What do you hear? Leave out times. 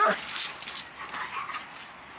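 Two Irish wolfhounds play-fighting, with barking in two short bouts.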